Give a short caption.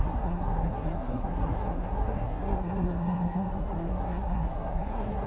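BMW 135i turbocharged straight-six with a BMW Performance exhaust, heard from inside the cabin as a steady drone under constant throttle, mixed with road and tyre noise in a tunnel.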